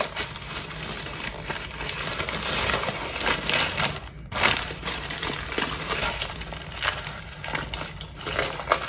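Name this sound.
paper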